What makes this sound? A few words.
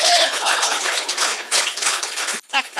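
applause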